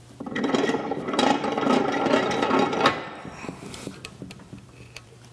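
Dake 1-1/2 B arbor press's rack-and-pinion and ram worked by the handwheel for about three seconds, a loud metallic grinding and rubbing as freshly applied oil is worked into the ram, then a few light clicks.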